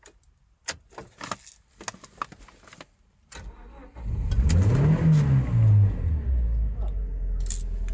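A few light clicks, then the 2009 Toyota Corolla's 1.8-litre four-cylinder cranks briefly and starts with the accelerator held to the floor, showing it has no clear-flood mode. The revs flare up and back down twice, then it settles into a steady idle.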